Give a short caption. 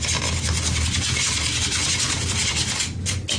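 A small paintbrush's bristles brushed in quick repeated strokes over the plastic blower fan and shroud of a mini PC's CPU cooler, sweeping off dust.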